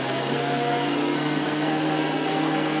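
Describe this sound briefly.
A vehicle engine running steadily: a low hum with a higher whine held above it, over a background hiss.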